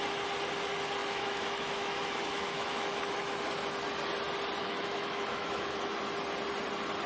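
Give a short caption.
Tracked hydraulic drilling rig running steadily, its engine and hydraulics giving a constant drone with a steady whine through it.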